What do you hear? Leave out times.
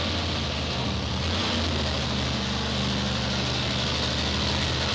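Modified pickup pulling truck's engine under full throttle as it drags a weight-transfer sled.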